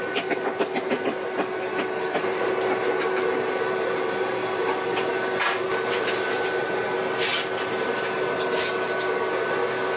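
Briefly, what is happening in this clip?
Spaghetti cooking in cream sauce in a frying pan on a cooktop, over a steady appliance hum, with wooden chopsticks stirring and tapping the noodles.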